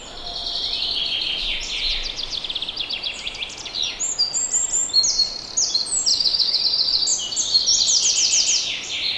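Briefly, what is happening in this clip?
Songbirds singing, a continuous chorus of overlapping phrases made of quick high trills and notes.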